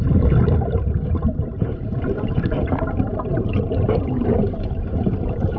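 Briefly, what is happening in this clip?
Water sloshing and gurgling over a muffled low rumble, with three short hissing bursts.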